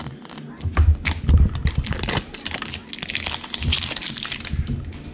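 A plastic toy capsule being handled and pried open by hand: a run of clicks and knocks, then a dense plastic crinkling in the second half.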